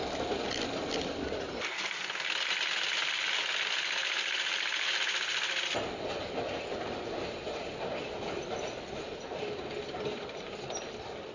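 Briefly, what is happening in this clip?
Roller coaster train running on its track.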